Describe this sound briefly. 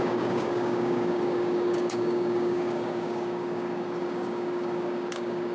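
1970s Whirlpool 6,000 BTU window air conditioner running, its fan on medium: a steady loud hum with air rushing from the grille.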